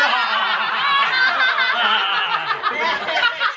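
A group of people laughing together loudly, several voices overlapping.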